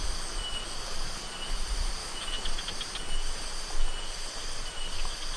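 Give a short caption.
A steady chorus of insects trilling and buzzing in several high, even bands, pulsing regularly, over a broad hiss and uneven low rumbling on the microphone.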